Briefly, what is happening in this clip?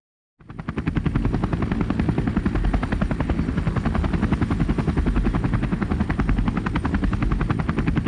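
Helicopter rotor chop.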